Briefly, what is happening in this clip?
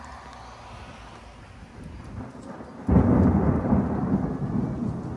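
Thunder: a low rumble.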